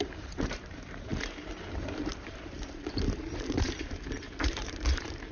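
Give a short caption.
E-bike riding along a campground road: tyres rolling, with irregular clicks and rattles from the bike and an uneven low rumble.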